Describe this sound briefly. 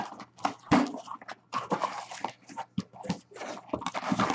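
A sealed cardboard case being opened by hand: tape and flaps pulled with short ripping, scraping rasps, and card boxes knocking against the cardboard and the counter as they are lifted out and stacked. The sounds come as a string of sharp knocks broken by rasps.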